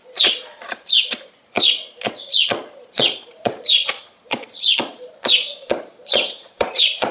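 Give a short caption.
A knife cutting onion on a wooden cutting board.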